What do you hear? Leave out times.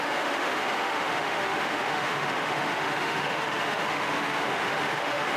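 Madrid Metro Serie 8000 train standing at the platform with its doors open: a steady hum and hiss from its onboard equipment, with a low tone that drops out briefly a few times.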